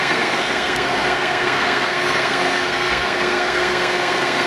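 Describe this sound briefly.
Steady mechanical drone of engines running, a constant hum over an even rushing noise that does not change.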